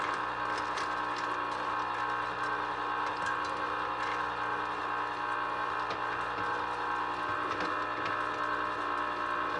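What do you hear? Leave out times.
Nostalgia electric ice cream maker running, its motor turning the canister in a steady mechanical hum made of several even tones, with a few faint clicks. The batch is in its last minutes of churning.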